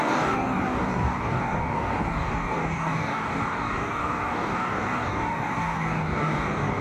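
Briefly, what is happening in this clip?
Sportbike engine heard from an onboard camera on the fairing, with wind rushing over the microphone.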